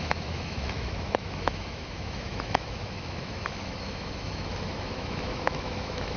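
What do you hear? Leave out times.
Street trams running on their rails, with scattered sharp clicks along the way.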